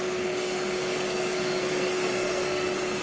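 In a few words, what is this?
CNC router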